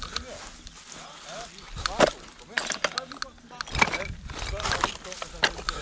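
Footsteps on rough hillside ground strewn with loose slate, with a few sharp clicks of stone underfoot, over a steady low rumble of wind on the microphone. Faint voices in the background.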